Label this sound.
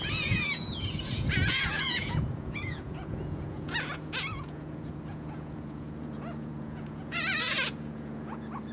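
gull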